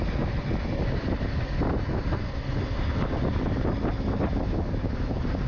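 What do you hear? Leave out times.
Wind buffeting the microphone of a moving RFN Rally Pro electric dirt bike, with a faint motor whine that glides up and down in pitch as the speed changes.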